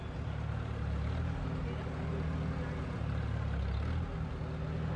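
Vintage farm tractor's engine running at low speed as it is inched along a balance-beam seesaw, its low note swelling twice as the driver gives it a little more throttle.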